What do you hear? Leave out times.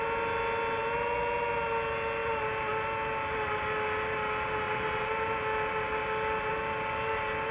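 Steady mechanical hum of a small motor, made of several close tones.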